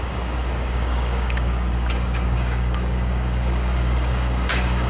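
A vehicle engine idling, a steady low drone, with a single sharp click about four and a half seconds in.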